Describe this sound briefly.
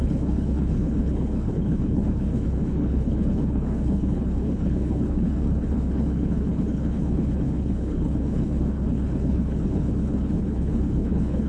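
Volvo EWR150E wheeled excavator's diesel engine running steadily under working load, a constant low drone heard from inside the operator's cab as the bucket levels sand fill.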